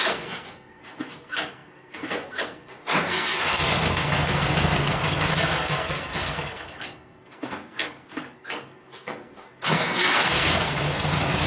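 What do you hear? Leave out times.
Vehicle engine being started on a battery jumper: stretches of cranking, a short run that dies.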